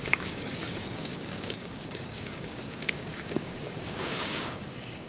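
Outdoor forest ambience: a steady hiss with scattered small clicks and faint high chirps. A brief louder rushing rustle comes a little before the end.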